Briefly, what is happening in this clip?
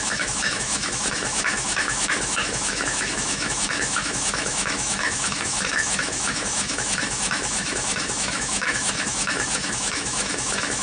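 Model single-cylinder steam engine running steadily on live steam, running nicely: a rapid, even beat of hissing exhaust puffs.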